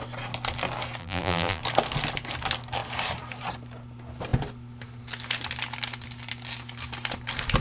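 Foil trading-card packs crinkling and rustling as they are pulled out of a cardboard hobby box and handled, in a run of irregular crackles.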